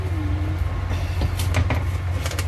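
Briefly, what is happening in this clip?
A steady low hum, like a motor or appliance running.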